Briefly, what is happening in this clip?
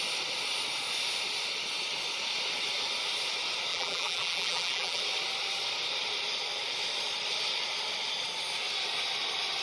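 Mil Mi-17 helicopter's turbine engines starting up: a loud, steady, high turbine whine and rushing hiss while the main rotor turns slowly.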